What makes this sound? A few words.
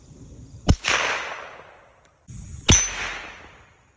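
rifle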